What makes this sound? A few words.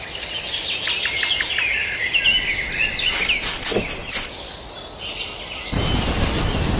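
birds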